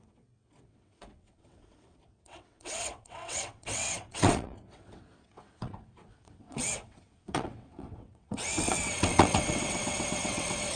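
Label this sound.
cordless drill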